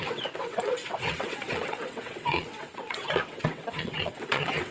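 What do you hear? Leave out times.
A crowd of farm animals, chickens and pigs, calling many at once.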